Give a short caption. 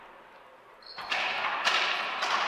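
Racquetball serve and rally: sharp smacks of racquets striking the ball and the ball hitting the court walls, each ringing out and fading in the enclosed court's echo.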